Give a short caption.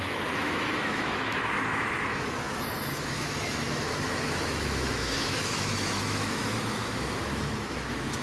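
Steady road traffic on a dual carriageway.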